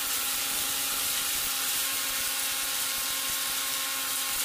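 Electric mixer grinder running with its steel jar, grinding roasted date seeds into a coffee-like powder: a loud, steady motor whine over dense grinding noise.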